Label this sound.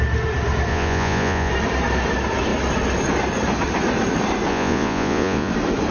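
freight train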